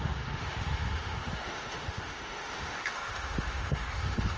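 Wind buffeting the camera's microphone while riding a road bike, an uneven low rumble, with a sharp click about three seconds in and a few short knocks after it.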